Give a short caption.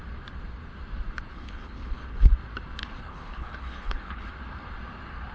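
Riding noise from a bicycle in the rain, muffled by an action camera's waterproof case on a helmet: low wind buffeting and steady tyre hiss on a wet road.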